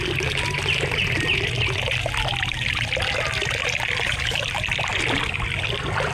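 Shallow creek water trickling and splashing as hands rummage through it for freshwater shellfish, with many small clicks running through it.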